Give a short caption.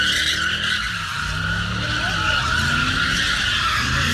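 Car doing a burnout: the tyres squeal continuously, the pitch wavering.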